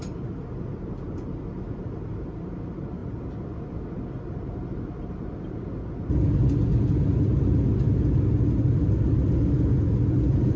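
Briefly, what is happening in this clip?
Steady low rumble inside a jet airliner's cabin as it moves on the ground before takeoff.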